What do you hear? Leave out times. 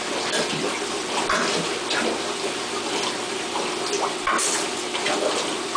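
Fish splashing at the surface of a large aquarium as they strike floating feed pellets.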